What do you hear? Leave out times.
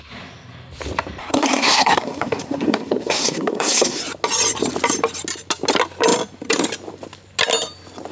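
Chef's knife chopping bottle gourd on a wooden cutting board.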